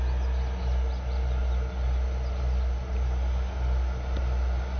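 Wind buffeting the microphone, a loud low rumble that swells and fades about once a second, over a steady low engine hum.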